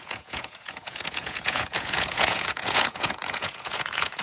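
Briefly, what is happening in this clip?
Thin clear plastic bag crinkling and rustling in irregular crackles as a chrome-plated plastic model-kit sprue is pulled out of it through a cut that is too short.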